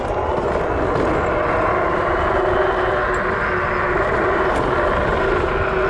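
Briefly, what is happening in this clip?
Dual Pro (Dragon Lightning V2) dual-motor electric scooter ridden at around 45–50 km/h. Motor whine rides over wind buffeting on the microphone and the hum of its off-road tyres. The whine sinks in pitch as the scooter eases off.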